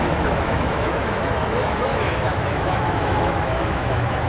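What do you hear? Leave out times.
Chatter of people nearby over a steady low engine hum.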